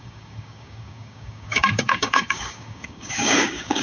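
Handling noise after the singing stops: a quick run of about five sharp clicks a little under two seconds in, then a brief brushing rustle near the end.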